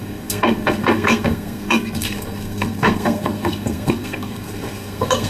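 Eating sounds: a fork clicking against a plate, with mouth smacks and chewing. A quick run of sharp clicks comes about half a second in, and scattered ones follow.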